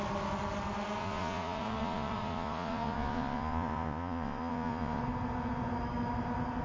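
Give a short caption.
DJI Phantom FC40 quadcopter's four electric motors and propellers whining, heard from the drone's own camera as it climbs.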